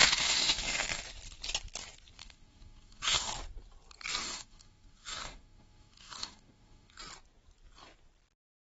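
Close-up sounds of a person chewing a handful of rice and curry eaten by hand, a soft noisy burst about once a second, loudest as the food goes in at the start. The sound stops abruptly near the end.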